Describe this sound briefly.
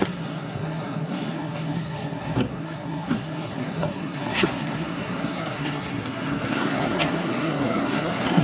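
A steady low hum with wind-like noise, and scattered short clicks and rustles as a fabric roof shade is unrolled and its tie-down straps tensioned.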